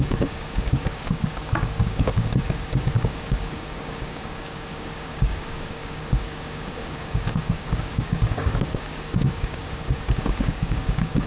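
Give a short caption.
Typing on a computer keyboard.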